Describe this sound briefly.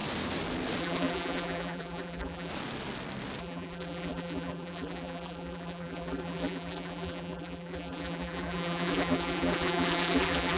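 Electric motor and propeller of a 64-inch Extreme Flight MXS aerobatic RC plane, heard from a camera on board with heavy wind noise on the microphone.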